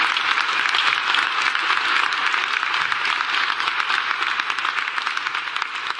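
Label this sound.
applause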